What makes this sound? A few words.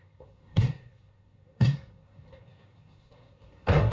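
basketball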